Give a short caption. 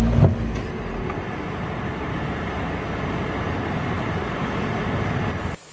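Toyota minivan engine idling with a steady low hum, heard from inside the cabin.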